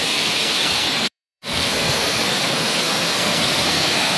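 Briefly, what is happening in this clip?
Waterfall in spate, heavy muddy water pouring and crashing over rock boulders in a steady rush of noise.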